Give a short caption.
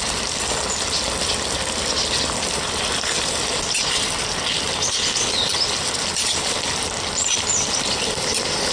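Food sizzling and crackling in a small frying pan, a steady hiss with scattered pops.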